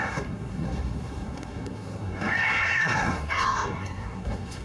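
Bengal cats meowing: the end of one meow at the start, then a longer meow about halfway through, followed at once by a shorter one that falls in pitch.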